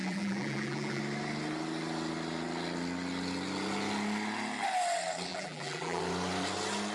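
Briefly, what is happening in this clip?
Heavy diesel truck with a straight-pipe exhaust accelerating hard: the engine note climbs, drops and climbs again through several gear changes.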